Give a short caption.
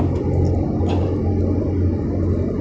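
Steady low background hum and room noise.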